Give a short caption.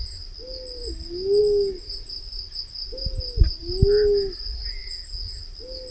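Black-naped fruit dove cooing as a looped lure call: a two-note coo, the first note rising and falling.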